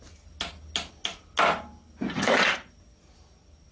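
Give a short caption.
A series of sharp metal knocks and clanks, about nine in all, as parts are handled at the crankshaft and bearing housing of an International Type M engine's crankcase.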